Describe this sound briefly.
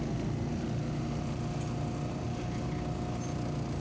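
MAZ-203 city bus running on the road, heard from inside the passenger cabin as a steady engine hum with road noise.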